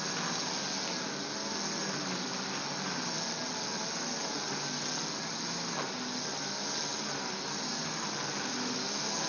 SQN, Brasília, DF, Brasil - cutting grass
Workers cutting grass.